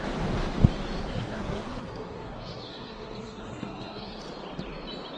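Riding noise of a bicycle on a forest track: a steady rush with a single knock about half a second in. A little over one and a half seconds in this gives way to a quiet wood with birds chirping.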